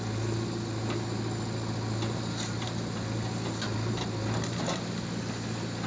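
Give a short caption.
Diesel engine of a JCB 3DX backhoe loader running steadily close by with an even low hum.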